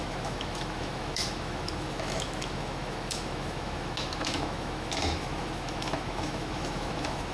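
A handful of irregular small clicks and taps from a screwdriver and screw on a metal dome plate as a screw is started into its hole, the loudest about four and a half seconds in. A low steady hum runs underneath.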